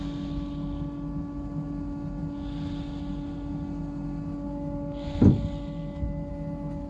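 A workshop machine motor running steadily with a constant, even-pitched hum. A single thump sounds about five seconds in.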